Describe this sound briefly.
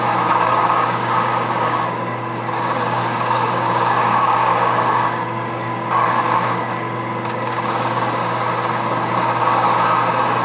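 Hand graver cutting SM45C steel on a spinning Boley 8mm watchmaker's lathe.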